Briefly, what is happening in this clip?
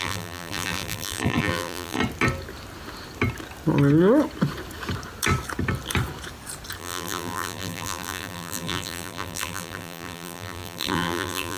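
Boiled crawfish being broken apart and peeled by hand and eaten: irregular sharp cracks and clicks of shell, with chewing and biting.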